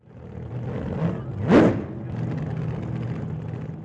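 A car engine running, with one short, sharp rev about a second and three quarters in, then settling back to a steady run.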